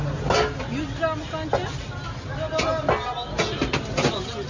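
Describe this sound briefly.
A steady low mechanical hum under indistinct background voices, with occasional sharp knocks.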